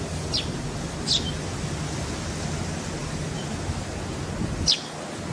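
Wind buffeting the microphone in a steady low rumble that drops away suddenly about four and a half seconds in. A few short, high, falling chirps sound over it.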